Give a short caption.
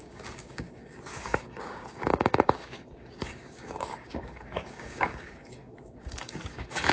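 Pages of a hardcover picture book being handled and turned: scattered paper rustles and crackles.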